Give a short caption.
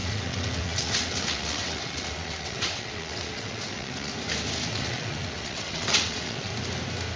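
Double-decker bus in motion, heard from inside the lower deck.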